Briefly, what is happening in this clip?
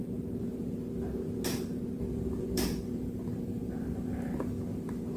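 Paper and card diorama pieces being handled and pressed into place: scattered light taps and two short brushing sounds, over a steady low hum.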